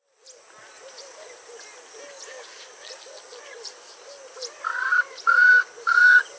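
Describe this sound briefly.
Swainson's spurfowl calling its territorial call.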